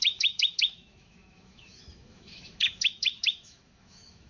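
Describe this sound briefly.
Bar-winged prinia (ciblek) singing: bouts of rapid, sharp, evenly repeated chirps, from a few notes to more than a dozen per bout, with short pauses between.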